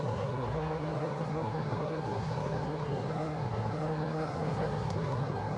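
Samsung 30-litre grill microwave oven running in Grill Fry mode, preheating oil on its plate, with a steady low hum. A couple of faint clicks near the end.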